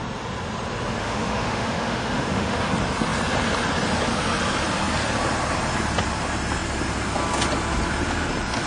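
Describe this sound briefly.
A car's engine running with a steady rushing noise.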